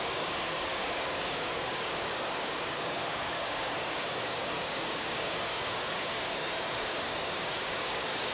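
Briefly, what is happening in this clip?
Fitzmill Model DKAS012 stainless steel hammer mill running loud and steady as its fixed knife/impact blades grind dog food.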